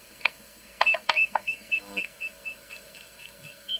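DJI FPV Goggles V2 bind beep: a few sharp clicks, then a run of short high beeps at about four a second, the last two slightly higher in pitch. It signals that the goggles are in binding mode, linking to the Caddx Nebula Nano/Vista air unit.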